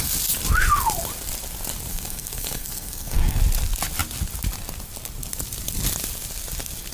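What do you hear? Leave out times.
New York strip steaks sizzling over campfire coals as they char.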